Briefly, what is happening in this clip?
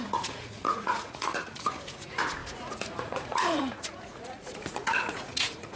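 Pickleball paddles hitting a hard plastic ball, repeated sharp pocks at irregular intervals through the rally. Spectators murmur and chat in the background.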